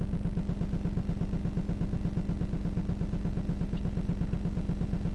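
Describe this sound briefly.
Loud steady low electrical buzz with a fast, even flutter: a hum on the old home-video tape's sound track that drowns out any sound of the scene.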